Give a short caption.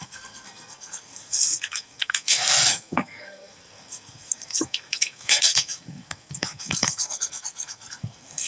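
Chisel tip of a Mobee chalk marker rasping in short strokes across the drawing surface.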